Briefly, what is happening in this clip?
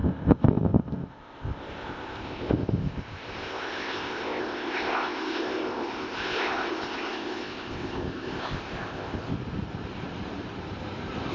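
Delta Boeing 757 jet airliner on final approach with gear down.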